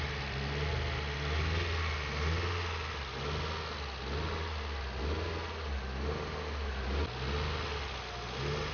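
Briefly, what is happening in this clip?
Freshly rebuilt Mitsubishi 4G63 turbocharged four-cylinder running at a steady fast idle on its first break-in run.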